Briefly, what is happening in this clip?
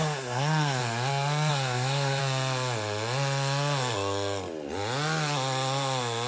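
Chainsaw cutting into a jackfruit tree trunk, its engine pitch rising and falling over and over as the chain bites and eases.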